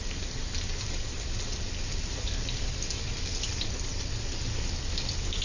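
Spinach fritters frying in hot oil in a frying pan: a steady sizzle with scattered small crackles and pops.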